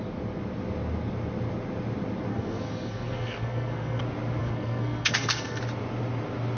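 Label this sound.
footstep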